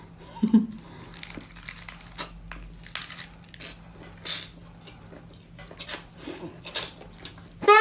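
Close-up eating sounds from a bundle of razor clams: the meat sucked and chewed from the shells, with irregular wet smacks and small clicks. A brief voice sounds near the end.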